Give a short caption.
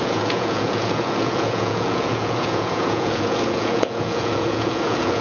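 Automatic fish cake production machine running with a steady mechanical hum and clatter.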